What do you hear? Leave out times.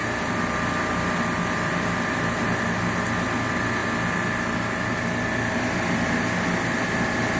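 Steady drone of a supermarket refrigeration rack's compressors running, with a steady whine over a low hum.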